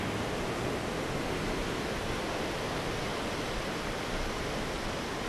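Steady wash of surf breaking on a sandy beach, with wind on the microphone.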